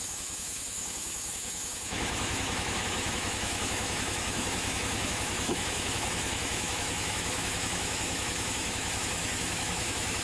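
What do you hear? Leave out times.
Band sawmill running and cutting a palm log lengthwise: a steady mechanical drone with a hissing top, whose tone changes abruptly a few times.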